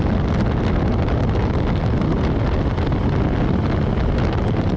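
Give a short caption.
Motorcycle engine running steadily at cruising speed, with wind buffeting the bike-mounted camera's microphone.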